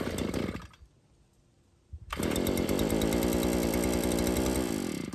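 Gas earth auger's small engine being recoil-started for the first time, choked and freshly primed: a brief burst of cranking that does not catch, then the engine fires and runs for about three seconds before it dies out near the end.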